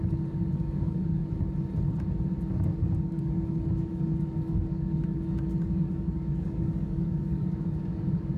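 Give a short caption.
Cabin noise of an Airbus A320-214 taxiing: its CFM56-5B engines at idle give a steady hum over a low, constant rumble, with no change in power.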